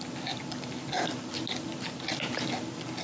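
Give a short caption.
Dog chewing a rawhide strip.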